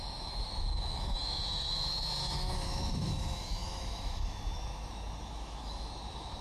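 Syma X5SW toy quadcopter's four small electric motors and propellers whining in flight, louder about one and a half seconds in and fading as it moves away, over a low rumble of wind.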